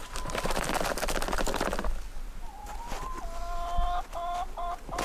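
Red plastic chicken feeder tray scraping and crunching through deep snow for about two seconds. Then a chicken calls in a string of short repeated notes, with a few light crunches near the end.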